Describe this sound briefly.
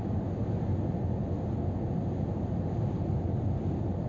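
Steady drone of a Scania R500 truck cruising at motorway speed, heard inside the cab: a constant low rumble of engine and road noise.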